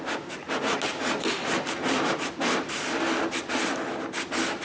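Plastic squeegee rubbed in quick repeated strokes over the application paper of a vinyl decal on car paint, pressing the decal down; a couple of sharp clicks about a second in.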